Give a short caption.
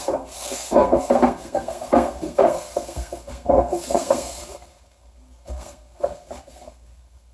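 A paper towel rubbing over a small shower bench as it is wiped down, in irregular scrubbing strokes with short pauses.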